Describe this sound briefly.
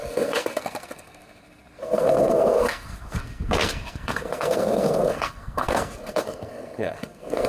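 Skateboard wheels rolling over stone paving in repeated short runs, with sharp clacks of the tail popping and the board slapping down on stone several times.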